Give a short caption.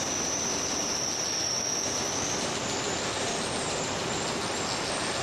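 Sound installation of found objects driven by a loudspeaker and motors: a continuous high-pitched whine that wavers in pitch over a dense, scratchy rattling noise.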